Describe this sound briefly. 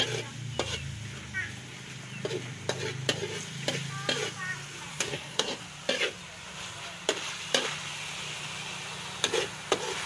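Metal spatula scraping and clanking against a steel wok in irregular runs of sharp strokes, over the steady hiss of pork slices sizzling in the hot pan.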